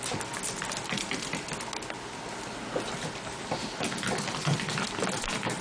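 Chihuahuas' paws pattering as they scamper, with claws clicking on a hard floor: many light, quick ticks, and a couple of sharper knocks.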